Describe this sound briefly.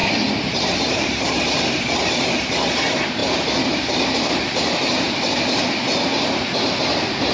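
Indian Railways express train running through the station at speed without stopping.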